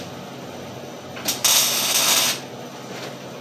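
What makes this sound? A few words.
MIG welder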